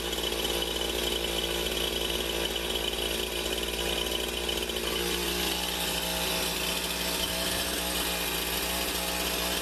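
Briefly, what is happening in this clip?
Stihl MS 291 chainsaw's two-stroke engine idling steadily without cutting.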